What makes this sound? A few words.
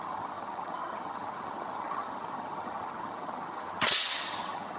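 reactive target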